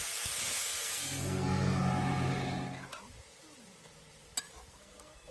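Chopped onion, capsicum and jalapeños sizzling as they sauté in a cast-iron camp oven on a gas stove, stirred by hand. A low steady hum joins in for about two seconds midway, the loudest part, and the sizzle fades about three seconds in, leaving a single click near the end.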